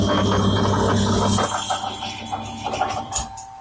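NEMA 17 stepper motor driving a 3D printer's belt-driven, counterweighted Z axis through a homing move: a steady hum with a run of clicks for about a second and a half, then fainter and broken by scattered clicks until it stops.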